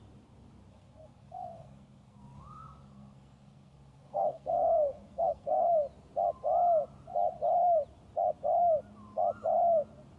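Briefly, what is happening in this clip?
Spotted dove cooing.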